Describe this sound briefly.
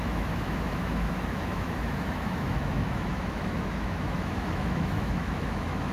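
Steady road noise of a car driving through a road tunnel, heard from inside the cabin: tyre and engine noise with a constant low hum.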